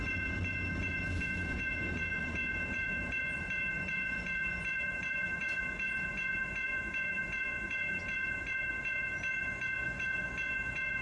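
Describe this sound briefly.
A train rumbling through.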